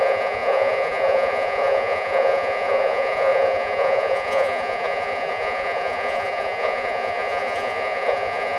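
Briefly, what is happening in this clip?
MTH RailKing J3a Hudson O-gauge model steam locomotive's sound system idling in place: a steady steam hiss over a low electrical hum.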